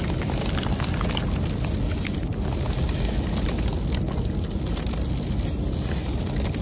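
Water lapping faintly at the edge of thin new shore ice, with many small scattered ticks and crackles, over a low steady rumble.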